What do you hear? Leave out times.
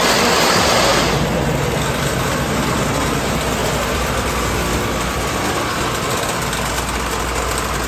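Marx 400 toy electric steam locomotive running on tubular three-rail track, pulling a train of plastic freight cars: a steady motor whir and wheel rattle.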